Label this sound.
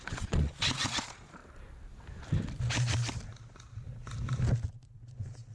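footsteps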